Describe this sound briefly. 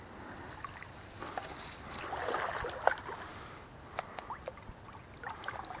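Legs wading through a shallow creek.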